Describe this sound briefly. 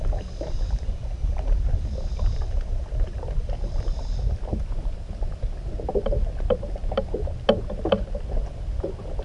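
Low rumble of wind and water around a bass boat.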